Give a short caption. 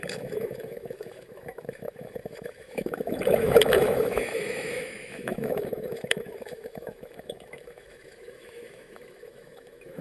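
A scuba diver breathing through a regulator underwater.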